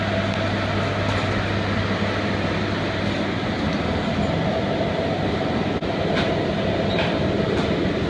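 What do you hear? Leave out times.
Steady mechanical hum and rumble of supermarket background noise, with a few faint clicks.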